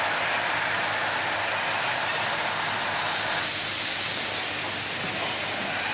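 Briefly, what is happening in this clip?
Automatic valve-machining machines running in a factory hall.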